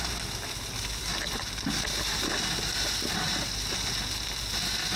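Raw chicken quarters, squash slices and onions sizzling steadily on a charcoal grill, with a few light clicks and the rustle of a plastic bag as onions are taken out of it.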